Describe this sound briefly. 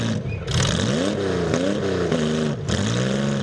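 Demolition derby car's engine heard on board, revving up and down over and over as the car manoeuvres, with a few sharp knocks along the way.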